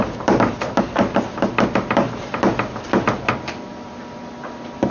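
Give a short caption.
Chalk tapping and scraping on a blackboard during handwriting.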